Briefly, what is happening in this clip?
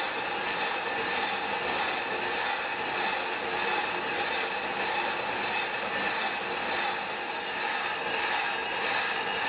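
Accu-Turn 8944 brake lathe turning a brake drum: the cutting bit shears the braking surface as the drum spins, giving a steady howl with many ringing tones. The sound stays constant, the sign that the bit is cutting evenly all the way around the drum.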